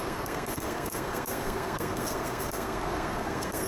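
Knitting needles clicking and tapping faintly as a row of purl stitches is worked, a few small irregular ticks over a soft steady hiss.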